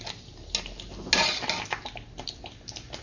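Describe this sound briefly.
A flat metal spatula scraping and knocking against a large black cooking pot as a beef and potato curry is stirred, with the curry sizzling and crackling throughout.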